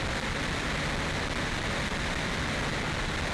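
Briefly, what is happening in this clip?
Heavy wind noise on an uncovered camera microphone at the front of a moving motorcycle, over the steady drone of a Yamaha FZ1's inline-four engine at a constant speed.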